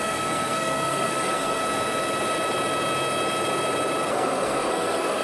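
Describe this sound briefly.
Aircraft engine running steadily and loudly, with several high steady whining tones above a dense drone.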